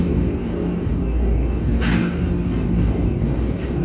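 Steady low mechanical hum of distillery still-house machinery running, with a brief hiss about halfway through.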